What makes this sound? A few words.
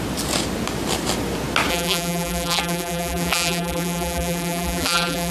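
strainer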